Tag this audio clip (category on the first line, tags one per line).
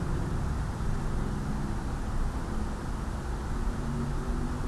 Soundscapes > Nature
phenological-recording
raspberry-pi
soundscape
natural-soundscape
alice-holt-forest
meadow
nature
field-recording